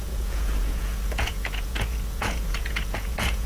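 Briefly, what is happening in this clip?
Computer keyboard typing.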